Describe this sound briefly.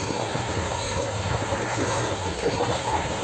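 Small waves lapping faintly and steadily on a pebble beach.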